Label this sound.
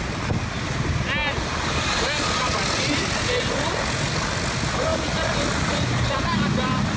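traffic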